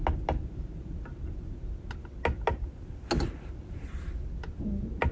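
Plastic buttons on a handheld Kingbolen YA200 OBD2 code reader clicking as they are pressed to step through its menu. The faint clicks come in quick pairs, three times, with one softer click between.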